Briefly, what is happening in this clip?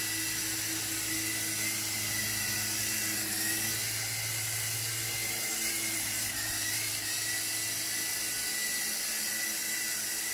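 Silverlit toy RC helicopter with coaxial rotors flying: a steady, high-pitched electric motor whine over a low rotor hum, the whine's pitch wavering slightly now and then.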